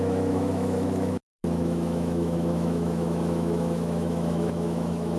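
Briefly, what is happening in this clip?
Airboat engine and its large caged propeller running at a steady speed, a loud even drone.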